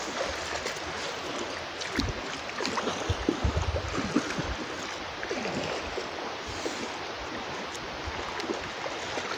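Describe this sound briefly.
Shallow river water sloshing and trickling as a cast net is dragged through it by a wading fisherman, with many small splashes and drips.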